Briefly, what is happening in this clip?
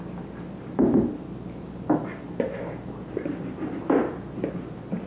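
Spoons and bowls knocking and scraping while a chocolate trifle is layered: irregular clinks and taps.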